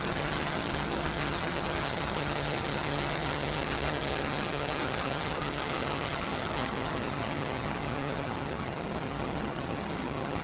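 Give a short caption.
The nine Merlin 1D engines of a Falcon 9 first stage climbing away just after liftoff: a loud, steady, dense rocket noise.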